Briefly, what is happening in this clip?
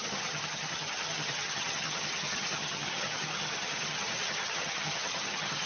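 Water splashing and pouring off the buckets of a large wooden water wheel as it turns, a loud, steady splashing without a beat.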